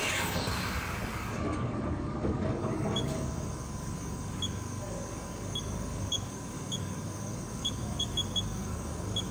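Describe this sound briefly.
Haas VF-8 vertical machining center's carousel tool changer cycling.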